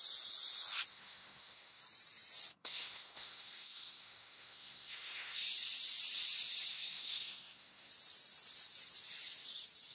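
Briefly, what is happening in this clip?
Sandblaster blasting abrasive grit onto a metal axe head: a steady, high hiss of compressed air and sand.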